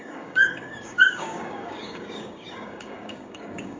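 Greyhound giving two short, high-pitched whines, about half a second and a second in.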